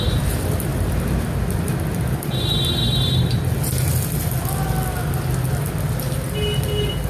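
Bottle gourd peel fritters sizzling steadily as they shallow-fry in a little hot oil in a kadai. A few short high chirps sound over the sizzle, one near the start, one about two and a half seconds in and one about six and a half seconds in.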